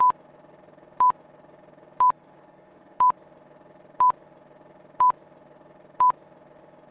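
Film countdown leader beeps: seven short beeps on one tone, one each second, over a steady faint hum. The beeps stop a little after six seconds in.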